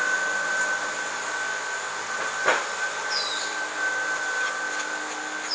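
A steady high-pitched drone with fainter lower hum lines beneath it, starting abruptly at the outset. A single sharp knock comes about two and a half seconds in, and there are two short, high bird chirps.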